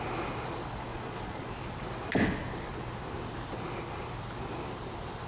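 A single sharp plastic click about two seconds in: the wiring connector's latch snapping as it is worked at the back of a Mercedes door courtesy light. A faint steady hum runs beneath.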